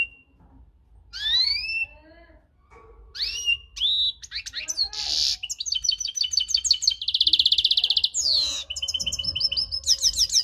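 Caged European goldfinch singing: rising whistled notes at first, then fast twittering trills and a buzzy rattle in the middle, stopping shortly before the end.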